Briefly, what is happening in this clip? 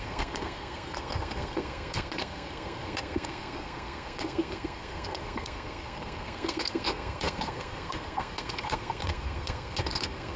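Wooden jigsaw pieces clicking and tapping against each other and the tabletop as they are picked up and fitted into place.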